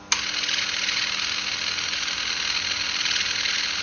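Small electric motor of a toy six-barrel minigun switched on with a click about a third of a second in. It spins the barrel cluster through a rubber-band belt with a steady, high whirring buzz.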